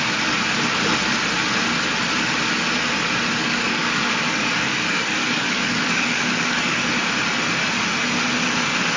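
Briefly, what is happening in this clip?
Countertop food processor running steadily at full speed, chopping and grinding a mixture of pecans, oats and sticky dates for energy bars.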